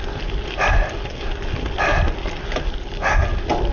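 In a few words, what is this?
breathing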